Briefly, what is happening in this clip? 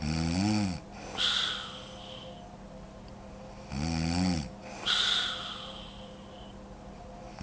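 A sleeping woman snoring in a steady rhythm.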